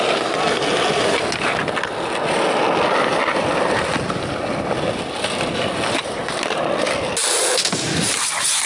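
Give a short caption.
Skateboard wheels rolling over rough, worn concrete: a loud, steady gritty rolling noise. Sharp clacks of the board popping and landing break in now and then.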